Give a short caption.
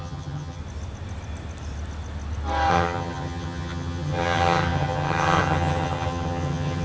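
Approaching diesel locomotive sounding its air horn.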